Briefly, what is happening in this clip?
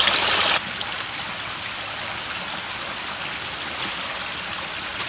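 Small stream trickling and splashing down a wet rock into a pool.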